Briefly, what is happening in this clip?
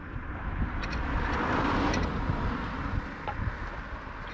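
A car passes by.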